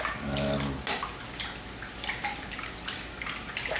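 Water and vegetable oil sloshing in a stainless steel mixing bowl as a spoon stirs them, with scattered clicks of the spoon against the bowl and one sharp knock about a second in.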